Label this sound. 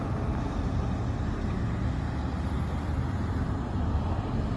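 fire truck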